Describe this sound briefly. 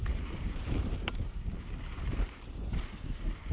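Mountain bike descending a rocky dirt singletrack, its tyres crunching and the bike rattling over bumps, under loud wind rumble on the camera's microphone.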